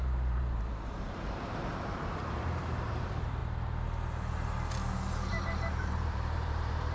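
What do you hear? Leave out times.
Mercedes-Brabus CLS engine under acceleration, heard from inside the cabin over a steady low drone of engine and road noise.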